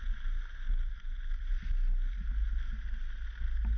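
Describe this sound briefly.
Wind rumbling on the microphone of a camera carried on a ski pole, over a steady hiss of skis sliding on groomed snow.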